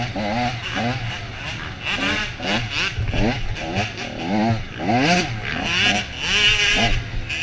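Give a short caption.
Off-road dirt bike engine heard close up from the bike, revving up and down constantly as the throttle is worked through the woods trail.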